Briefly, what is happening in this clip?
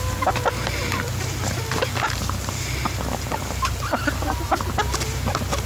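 Hens clucking softly while they feed, over many quick sharp taps of beaks pecking grated parsnip from a plastic tub and the grass.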